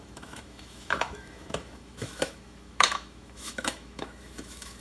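A few irregular clicks and clinks of a glass spice jar and a metal spoon being handled, the loudest about three seconds in.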